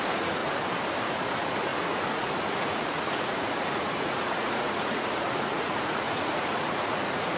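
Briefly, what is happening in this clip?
Gentle rain falling steadily: an even hiss with scattered individual drop ticks.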